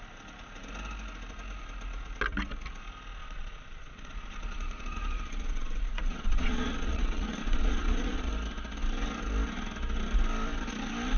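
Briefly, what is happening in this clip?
KTM 300 two-stroke enduro motorcycle running on a rocky trail, picked up through a helmet camera with a steady deep rumble. Sharp knocks and clatter from the bike hitting rocks come now and then.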